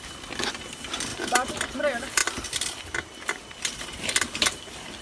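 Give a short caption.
Mountain bike rattling and clicking as it is ridden along a trail.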